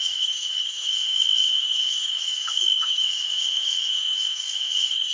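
Night insect chorus: a steady, high-pitched cricket trill, with short irregular bursts of a much higher buzzing call above it.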